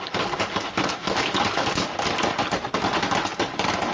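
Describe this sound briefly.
Jiffy Pop stovetop popcorn popping fast in its foil pan.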